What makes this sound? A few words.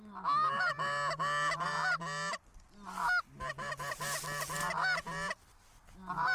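goose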